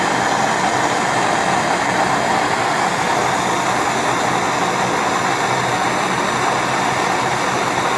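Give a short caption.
Handheld propane torch burning with a steady hiss, its flame played on a steel Allen wrench to heat it.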